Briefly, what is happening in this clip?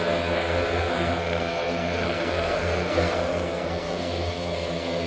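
Agricultural spray drone's rotors giving a steady hum that holds the same pitch throughout.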